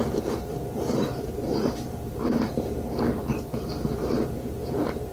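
Close-up chewing of baked cornstarch: a faint, steady run of soft crunching chews, about two a second, with one louder crunch about two and a half seconds in. The starch is less crunchy than intended.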